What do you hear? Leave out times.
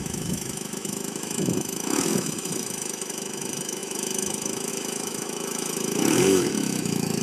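A Saito 220 four-stroke engine in a Hangar 9 Extra 260 model airplane runs at low throttle through the landing and taxi, growing steadily louder as the plane comes closer.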